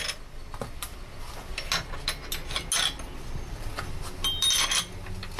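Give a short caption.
Irregular metallic clinks and knocks of steel parts being handled and set down: a motorbike crankshaft assembly and steel support blocks being arranged on a hydraulic press bed. A steady low rumble runs underneath.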